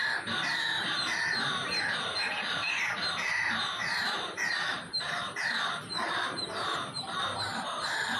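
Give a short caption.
White-throated kingfisher calling.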